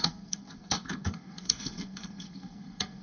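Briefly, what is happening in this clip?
Irregular small clicks and taps of a screwdriver, screws and a chrome wire fan grill being handled as the grill is unscrewed from an 80 mm plastic case fan.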